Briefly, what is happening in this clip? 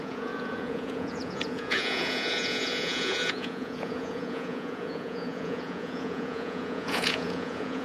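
Running water of a shallow river flowing over stones, with a steady low hum underneath and a few sharp clicks.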